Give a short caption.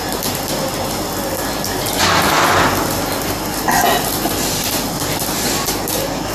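Steel kitchen vessels handled at the stove.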